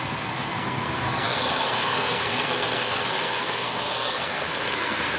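BMW 760Li's 6.0-litre V12 idling steadily just after start-up, without the high-pitched squeal: with the original BMW crankcase breather valves back in, the squeal is gone, which points to the aftermarket breather valves as its cause.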